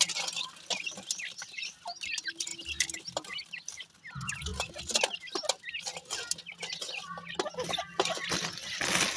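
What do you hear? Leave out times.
Grey francolin chicks and an adult moving and pecking about a basin of grit: many small taps and scrapes, with a few short bird calls.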